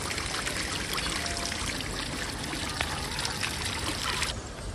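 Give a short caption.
Water spraying.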